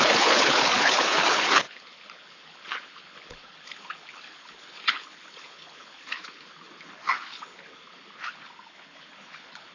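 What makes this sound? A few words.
creek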